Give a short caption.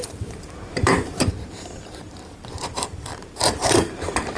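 Veritas router plane taking thin shavings from the floor of a half-lap dovetail recess, cleaning it flat to depth: repeated short scraping cuts with small clicks and knocks, in runs broken by brief pauses.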